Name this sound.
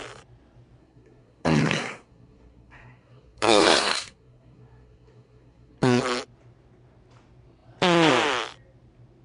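fart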